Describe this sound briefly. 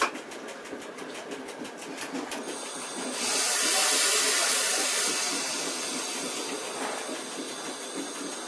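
Compressed air hissing out loudly in the cab of a double-deck regional train.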